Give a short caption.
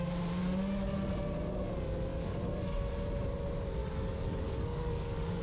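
FPV quadcopter's motors and propellers whining steadily, the pitch dipping and rising with the throttle.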